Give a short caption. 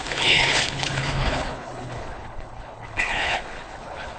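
Plastic garbage bags and salvaged items being grabbed and handled, with rustling and knocking in bursts.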